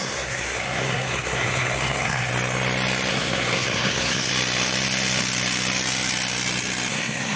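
Mahindra Arjun diesel tractor engine running hard under heavy load as it drags a sandbag-weighted disc harrow through sandy soil, a steady engine note that grows louder as the tractor nears, loudest about halfway through.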